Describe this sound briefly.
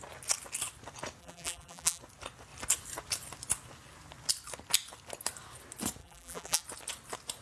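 Close-miked biting and chewing of spicy skewered sausage.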